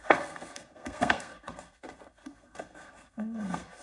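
Packaging of a small gift box being handled and unwrapped: scattered light rustles and clicks of paper, ribbon and box, with a brief low 'mm' from a voice near the end.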